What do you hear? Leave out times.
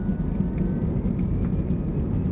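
Cabin noise of an Airbus A320 airliner moving on the ground: a steady jet-engine roar and rumble.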